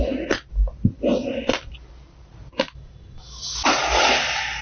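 A thin metal blade cutting into molded kinetic sand: short gritty crunches and several sharp clicks as the blade presses in. A longer grainy crunch follows about three and a half seconds in, the loudest sound, and ends in a click.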